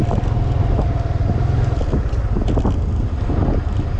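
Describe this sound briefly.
Motor scooter running along a rough dirt track, its engine mixed with wind buffeting the microphone and knocks and rattles as it bumps over the ruts.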